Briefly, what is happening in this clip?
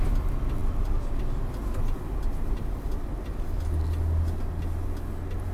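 Motor vehicle running, heard from inside the cabin: a low engine and road rumble whose pitch rises and falls as it speeds up and slows in traffic.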